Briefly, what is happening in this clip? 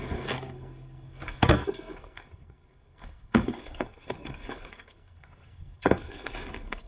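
Shovel digging and scraping through potting-soil mix in a plastic tub: a string of irregular gritty scrapes and dull knocks with short pauses between strokes.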